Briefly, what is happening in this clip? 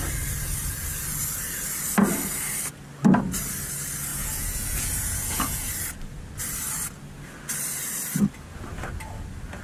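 Aerosol can of Mudslinger plastic protectant spraying onto engine-bay plastics and wiring.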